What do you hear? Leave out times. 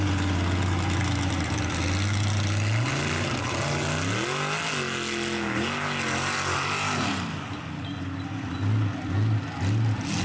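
Lifted Chevy S-10 mud truck's engine revving hard as it churns through a mud pit, the revs rising and falling over and over.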